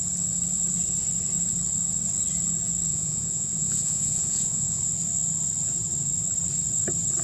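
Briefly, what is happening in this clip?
Steady drone of insects, one unbroken high-pitched whine, over a low outdoor rumble.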